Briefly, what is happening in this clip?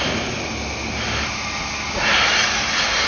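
Milking parlour equipment hissing steadily.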